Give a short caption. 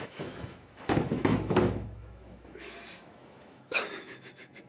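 Rustling and a dull thump as a pillow is pulled against the body and handled, with a man's heavy, distressed breathing.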